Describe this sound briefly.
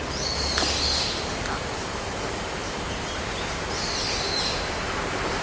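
Outdoor ambience.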